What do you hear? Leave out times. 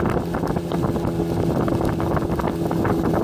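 Outboard motor driving a canoe at speed, running at a steady pitch, with water rushing and splashing along the hull and wind buffeting the microphone.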